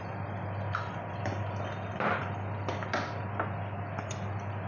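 Wooden spatula knocking and scraping against a frying pan while stirring a thick, creamy corn and vegetable mixture: several sharp knocks, the loudest about two seconds in. A steady low hum runs underneath.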